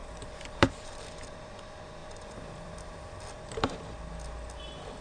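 Two sharp computer mouse clicks, about three seconds apart, the first the louder, over a steady electrical hum.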